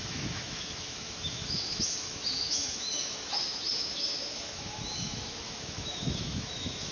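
A small bird singing a run of short, high, rising notes, repeated several times a second for about five seconds, over a low, uneven background rumble.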